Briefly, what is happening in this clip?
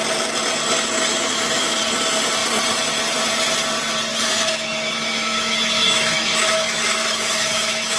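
Band saw running and cutting through a thick wooden board: a steady motor hum under the continuous hiss and rasp of the blade in the wood.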